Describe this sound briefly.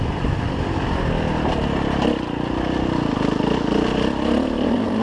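KTM 250 EXC-F's single-cylinder four-stroke engine revving up and down as the enduro bike is ridden hard along a rough dirt trail, with a few knocks from the terrain.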